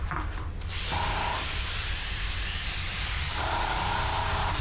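An airbrush spraying a light mist of paint: a steady hiss of air that starts about a second in and keeps going, over a low hum.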